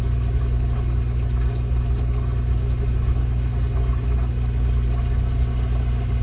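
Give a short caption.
Washing machine running with a load of clothes, heard from inside the drum: a steady, loud low rumble with a constant hum.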